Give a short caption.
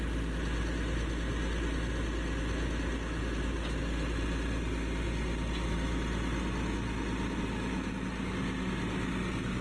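Challenger MT765C rubber-track tractor engine running steadily under load while pulling a cultivator, with a deep hum.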